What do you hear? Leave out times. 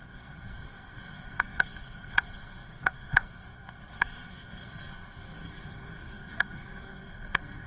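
Handling noise on a handheld action camera: sharp clicks and taps at irregular intervals, some in quick pairs or clusters, over a faint steady hum.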